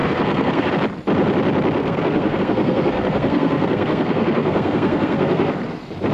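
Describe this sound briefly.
Helicopter-mounted M60 machine guns of the UH-1B's XM6 kit firing 7.62 mm rounds in long continuous bursts.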